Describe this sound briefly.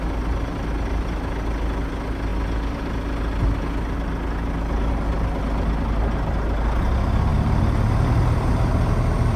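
Heavy diesel engine of an earthmoving machine running steadily.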